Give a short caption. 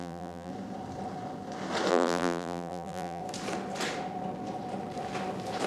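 Indistinct voices with scattered thuds and knocks over a steady hum.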